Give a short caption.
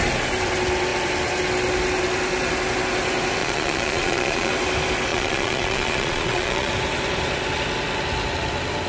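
Toyota Alphard hybrid's petrol engine idling steadily under the open bonnet, a constant hum over an even mechanical noise.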